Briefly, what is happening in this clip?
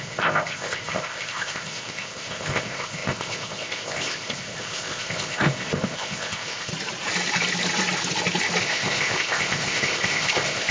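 Running water.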